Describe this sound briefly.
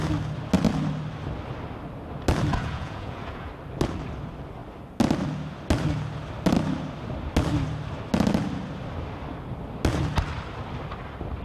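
Aerial firework shells bursting in rapid succession.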